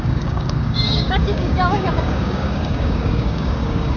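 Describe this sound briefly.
Steady low rumble of roadside traffic.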